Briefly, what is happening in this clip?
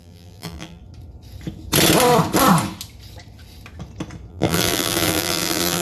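Pneumatic impact wrench loosening a golf cart wheel's lug nuts: about five separate bursts of rapid hammering with quiet gaps between, several with a whine that rises and falls as the air motor spins up and stops.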